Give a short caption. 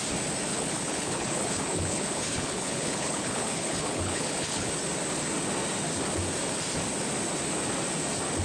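Industrial machinery running steadily.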